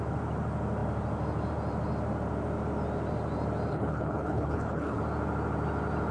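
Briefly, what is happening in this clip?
Diesel train engine running steadily with a low drone of several tones, slowly growing louder as the train approaches.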